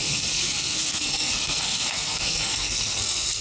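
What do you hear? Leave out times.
Battery-powered TOMY Plarail toy steam trains running on plastic track: a steady rushing whir of the small motor and wheels on the track. The sound shifts abruptly a few times between shots.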